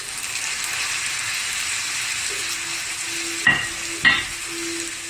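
Spaghetti sizzling steadily in rendered guanciale fat in a skillet, the stage at which the pasta has soaked up the fat and is ready for a ladle of pasta water. A little past the middle come two sharp metallic clinks about half a second apart, louder than the sizzle.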